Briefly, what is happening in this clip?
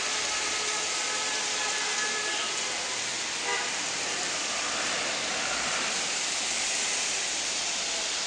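Steady rain falling as an unbroken hiss.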